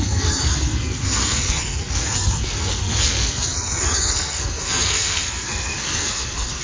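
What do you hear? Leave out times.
Tall grass swishing against legs in a steady walking rhythm as people wade through it, over the low rumble of wind on the microphone.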